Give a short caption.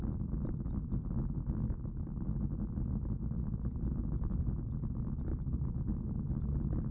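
Road-bike tyres rolling over a rough gravel-chip road surface.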